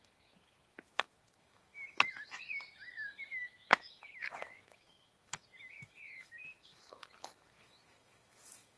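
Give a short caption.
Rough stones knocking and clacking against each other as they are dropped and set down one by one into a stone ring on dry ground.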